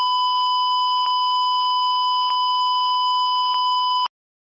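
Steady 1 kHz line-up test tone, the reference tone that accompanies colour bars, held at one unchanging pitch and very loud. It cuts off abruptly about four seconds in.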